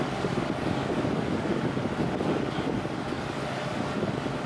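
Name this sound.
ship machinery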